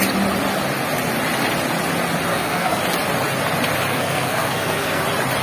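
Steady rush of a shallow stream, with water spilling down a small cascade.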